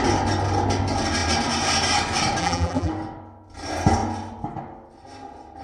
Contact mic on metal chair 3
Contact mic on metal chair 1
metal, contact-mic, scratch